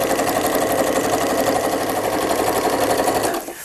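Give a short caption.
Janome computerised sewing machine running steadily as it sews a straight-stitch seam.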